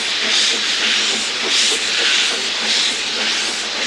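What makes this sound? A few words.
steam locomotive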